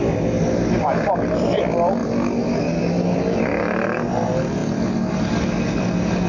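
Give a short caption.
Motorcycle engines of a large group ride, running steadily with revs rising and falling at times, heard from a rider's own bike.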